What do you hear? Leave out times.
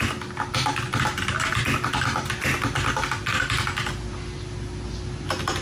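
Typing on a Royal Kludge RK61 60% mechanical keyboard.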